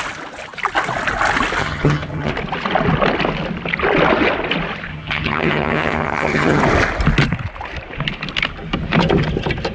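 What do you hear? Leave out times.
Double-bladed kayak paddle stroking through creek water.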